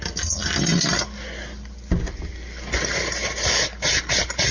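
Hands rubbing and handling a wet nylon Cordura pouch, the fabric rustling and scraping in short irregular bursts that grow denser in the second half. A brief low murmur of voice comes about a second in.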